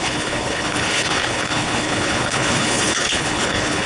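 A few light clicks and taps of a needle-spout oil bottle and hands against the metal underside of a Consew 206RB industrial sewing machine while oil is dripped onto its shafts, over a faint steady hum.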